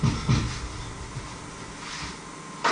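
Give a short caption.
Dull knocks against a wooden kitchen counter.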